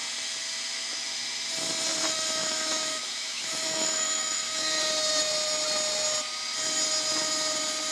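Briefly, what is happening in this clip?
Flexible-shaft rotary tool running with a steady high-pitched whine while its small bit grinds a hole into a clear glass bottle, with a gritty hiss; the pitch and level waver as the bit presses on the glass.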